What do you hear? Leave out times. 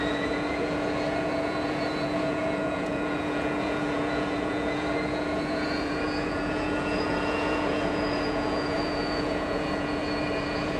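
Union Pacific four-axle diesel locomotive running at low speed, its engine holding a steady hum with thin whining tones that slowly rise and fall.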